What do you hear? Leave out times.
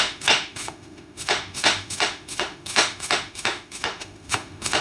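Chef's knife slicing bitter melon (ampalaya) on a cutting board: a few single cuts.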